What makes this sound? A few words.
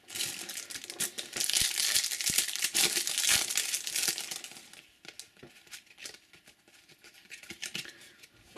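foil wrapper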